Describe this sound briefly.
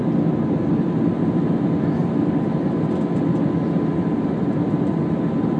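Steady cabin drone of a jet airliner in flight, engine and airflow noise heard from a window seat, with a faint high steady whine running through it.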